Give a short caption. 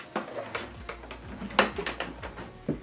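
Handling noises as an HDMI cable is pulled across a table and the back of a TV is reached.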